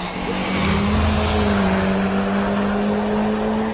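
A car passing at speed on a race track, its engine note loud and steady, dipping slightly in pitch as it goes by. It drops away sharply near the end.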